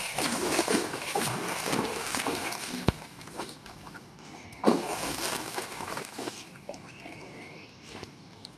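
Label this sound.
dog swimming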